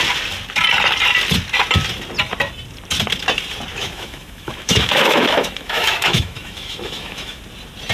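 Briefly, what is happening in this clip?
Hand tools working a packed sand-and-rock face: irregular knocks, clinks and scrapes of hoes and a long iron prying bar biting into sand and stones.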